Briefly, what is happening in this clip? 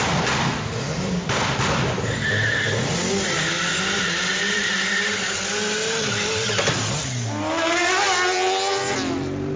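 Sport motorcycle engines revving hard as the bikes accelerate past, the engine pitch climbing steeply several times.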